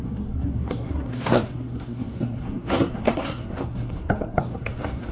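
Cardboard box being opened by hand: the top layer and flaps scraping and rustling in a few irregular bursts, with several short sharp clicks and knocks near the end.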